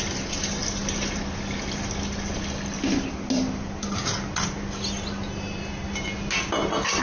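Milk being poured from a glass bottle into a plastic blender jar of blended mango and ice, a steady splashing pour, followed by a few sharp clinks and a cluster of knocks of glass and plastic near the end.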